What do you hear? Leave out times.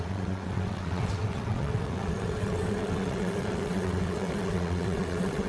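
Caterpillar 980 wheel loader's diesel engine running under load.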